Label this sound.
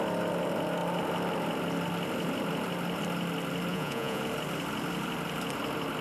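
powerboat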